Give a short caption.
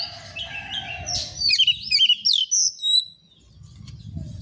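Oriental magpie-robin singing.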